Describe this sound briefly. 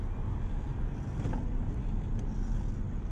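Steady wind rush and road rumble from riding a bicycle along a city street, with traffic around.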